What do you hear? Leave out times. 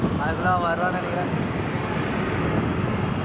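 Steady road and traffic noise from riding through busy city traffic, with a voice heard now and then over it.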